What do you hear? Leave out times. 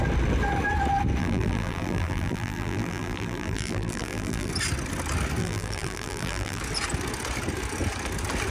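Bicycle riding heard from a handlebar-mounted camera.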